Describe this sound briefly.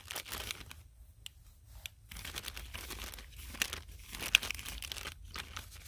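Handling sounds of camp cooking: a plastic bag crinkling and a spatula clicking and scraping against a metal mess tin, with water dripping and splashing.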